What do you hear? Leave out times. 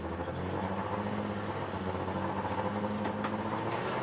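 Peugeot 106 Group A rally car's engine heard from inside its stripped cabin, running at moderate revs, its pitch stepping up and down again and again with throttle and gear changes.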